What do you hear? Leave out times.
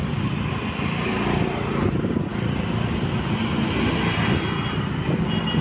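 Steady road noise of a motor scooter riding through traffic, with a few short vehicle horn toots.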